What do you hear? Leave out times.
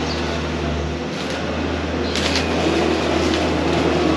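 Grain feed poured from buckets into cattle troughs, rattling and hissing, over a steady low machine drone.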